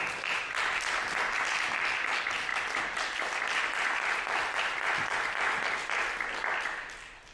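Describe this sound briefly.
Audience applauding.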